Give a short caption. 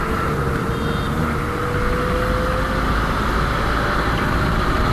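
Motorcycle riding in city traffic: steady engine and road rumble.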